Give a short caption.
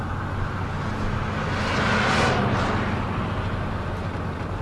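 Road traffic.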